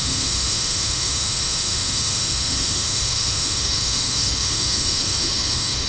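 Steady hiss with a low hum and faint high-pitched steady tones: a recording's background noise. The high part eases slightly near the end.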